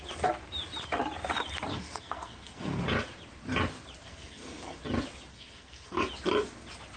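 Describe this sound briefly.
Domestic pig grunting in many short grunts.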